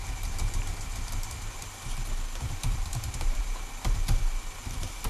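Typing on a computer keyboard: a run of irregular key clicks over a low background hum.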